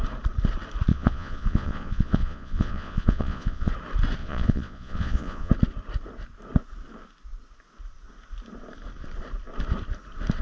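Footsteps along a wooded trail: irregular thuds, two or three a second, over low rumble from camera movement. They stop briefly about two-thirds of the way through.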